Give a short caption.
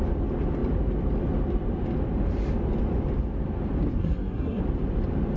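Steady low rumble of road and engine noise inside a moving car's cabin.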